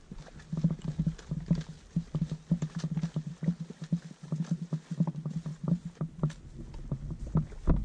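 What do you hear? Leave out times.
Rustling and scraping of a soldier's gear and body dragging through grass during a low crawl.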